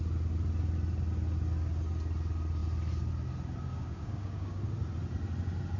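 A steady low engine hum, like a motor vehicle idling off-picture, easing slightly about three and a half seconds in.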